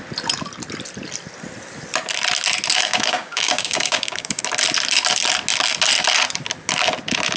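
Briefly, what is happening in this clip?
A drink being poured and mixed in a glass full of stainless steel ice cubes: light clinks and taps.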